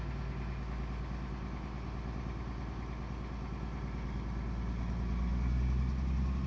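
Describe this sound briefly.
Class 222 Meridian diesel multiple unit departing at full throttle: its underfloor Cummins QSK19 diesel engines run and rev up, the first car's engine slightly rattly.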